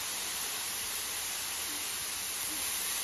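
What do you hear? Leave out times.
Fujinomiya yakisoba noodles and cabbage sizzling steadily on a hot flat-top griddle.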